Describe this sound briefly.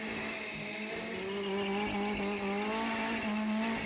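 Hyundai Genesis Coupe doing a burnout: the engine held at high, steady revs while the rear tyres spin and squeal on concrete.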